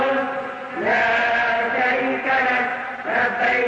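A single voice chanting in long held notes, each phrase opening with an upward slide in pitch; new phrases begin about a second in and again near the end.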